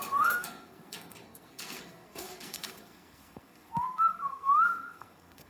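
Alexandrine parakeet whistling two short, wavering phrases about four seconds apart, each ending in an upward glide, with a few sharp clicks in between.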